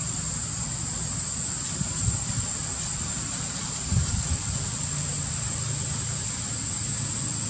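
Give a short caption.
Steady, high-pitched insect drone.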